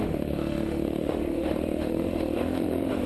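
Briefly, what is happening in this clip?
Dirt bike engine revving under the rider.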